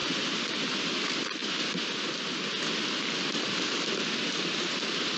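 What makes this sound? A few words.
deer antlers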